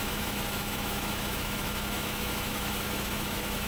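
A steady low hum with a hiss over it, unchanging throughout: background room noise with no speech.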